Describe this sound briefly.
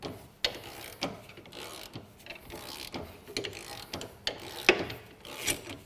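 Ratchet wrench clicking in irregular runs of strokes, with metal clinks, as it turns an inner tie rod tool to undo the steering tie rod.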